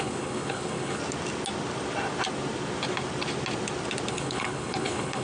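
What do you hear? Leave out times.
Irregular small clicks and ticks of a soldering iron tip working at the solder joints of a chip on a circuit board while desoldering it, one pin still not letting go, over a faint steady hiss.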